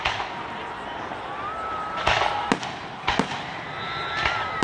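Aerial firework shells bursting overhead: a series of about seven sharp bangs at irregular intervals, some in quick pairs.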